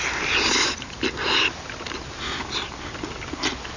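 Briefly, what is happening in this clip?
A person eating a forkful of stir-fry noodles: close mouth sounds of biting and chewing.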